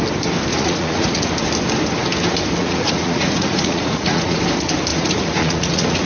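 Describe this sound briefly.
Heavy rain falling on concrete pavement and asphalt: a steady hiss with many close, sharp drop impacts.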